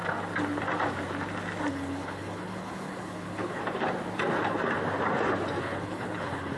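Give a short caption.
CASE backhoe loader's diesel engine running steadily under load as its backhoe bucket digs into a bed of loose stones, with sharp clacks and clatter of rocks knocking against the bucket and each other, coming in bunches over and over.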